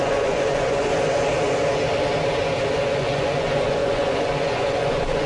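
A vehicle's engine running with a steady drone, heard from inside the cab, under a constant hiss of heavy rain and water.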